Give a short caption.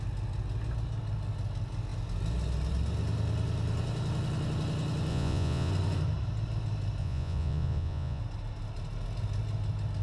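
The 1953 Willys high hood's 383 stroker V8 running at low revs while the Jeep crawls over boulders.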